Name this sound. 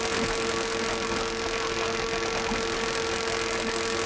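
room tone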